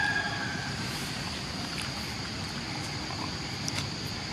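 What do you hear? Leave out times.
Steady, high-pitched drone of insects.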